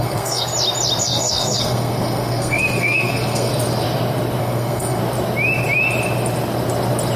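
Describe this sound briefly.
Outdoor birdsong.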